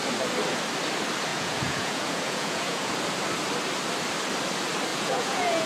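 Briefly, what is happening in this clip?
A steady, even rushing noise, like running water.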